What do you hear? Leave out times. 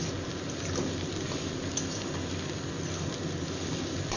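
Shredded vegetables and soya chunks sizzling in oil in a steel kadai as a metal spatula stirs them, with scattered clicks and scrapes of the spatula against the pan.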